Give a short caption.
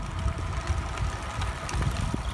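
Road bike rolling along a gravel track, heard from on the bike: wind rumbling on the microphone and tyres crunching over loose gravel.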